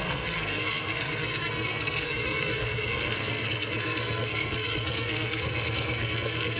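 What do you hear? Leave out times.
Pro Stock pulling tractor's turbocharged diesel engine starting up. It fires unevenly for a moment.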